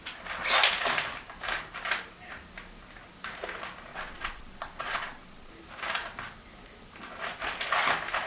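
Fancy rats scrabbling and scuffling on a surface: irregular bursts of scratchy rustling, busiest about half a second in, again around the middle, and near the end.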